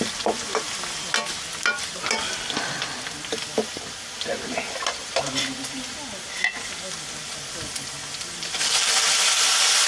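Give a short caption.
A metal ladle knocking and scraping against a wok in sharp separate clicks.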